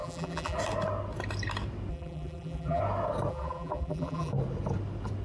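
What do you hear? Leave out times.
Hollow wooden nesting-doll pieces being handled on a table.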